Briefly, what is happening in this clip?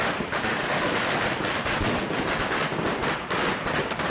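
A long barrage of Chinese New Year firecrackers and fireworks going off.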